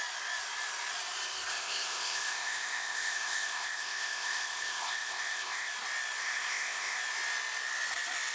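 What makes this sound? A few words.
power drill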